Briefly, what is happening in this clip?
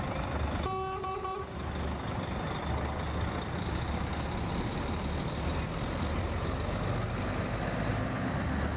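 Heavy truck diesel engines running as tractor units pull away.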